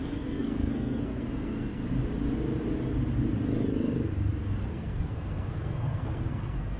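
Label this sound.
traffic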